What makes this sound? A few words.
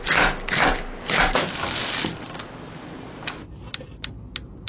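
knife chopping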